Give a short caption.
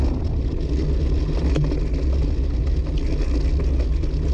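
Steady wind rush on a bicycle-mounted camera's microphone at riding speed, mixed with the rolling of road-bike tyres on rough asphalt.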